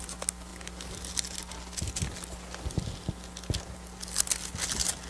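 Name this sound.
book pages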